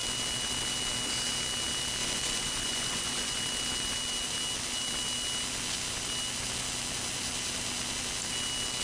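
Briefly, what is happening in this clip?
Room tone from a recording setup: an even hiss with a steady low hum and a thin high whine that drops out now and then.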